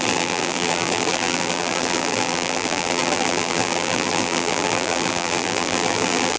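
Steady rushing of the flooded Ganga river, a wide spate of turbulent brown floodwater surging past. It cuts off suddenly just before the end.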